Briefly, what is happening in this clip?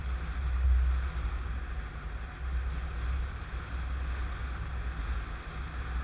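A car driving, recorded by a dash camera inside the cabin: a steady low rumble of engine and road noise with an even hiss over it.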